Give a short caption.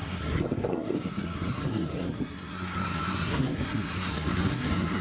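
Diesel locomotive running steadily as it hauls passenger cars past, a low engine drone with a faint steady higher whine above it.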